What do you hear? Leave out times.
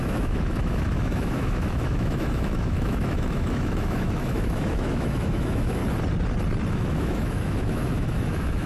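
Wind rushing over the microphone of a moving motorcycle, with the vehicle's running noise under it: a loud, steady rumble.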